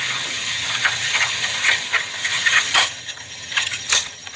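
Plastic CD jewel case clicking and tapping as it is handled and turned over, with four sharper clicks about a second apart and lighter ticks between, over a faint steady hum.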